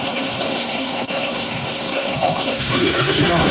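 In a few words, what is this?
water tap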